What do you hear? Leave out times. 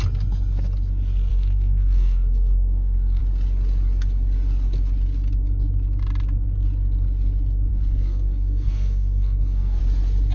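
Dodge Durango SRT's 6.4-litre 392 HEMI V8 idling steadily with a deep low hum.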